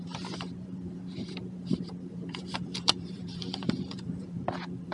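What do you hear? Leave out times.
Paper and card pages of a handmade journal being handled: scattered light clicks, taps and short rustles, over a steady low hum.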